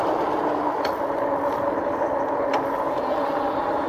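2018 RadRover fat-tyre electric bike cruising at about 16–17 mph: a steady hum from its hub motor and tyres, with a tone that drops slightly in pitch about a second in as the bike eases off. Two light clicks come about one and three seconds in.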